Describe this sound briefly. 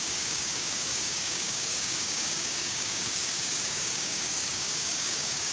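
Steady rushing of a shallow river running fast over rocks.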